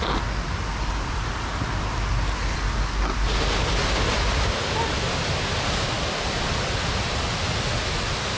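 Wind buffeting the camera microphone: a low rumble that drops away about four seconds in, over a steady outdoor hiss, with a couple of faint clicks.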